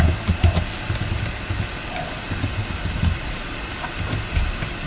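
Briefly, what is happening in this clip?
Computer keyboard typing: faint, irregular keystrokes in short clusters with pauses between.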